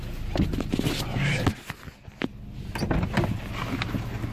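Car cabin sounds: a car's engine running steadily, then a single sharp click about one and a half seconds in, after which the engine hum drops away. Scattered small knocks and handling noises follow.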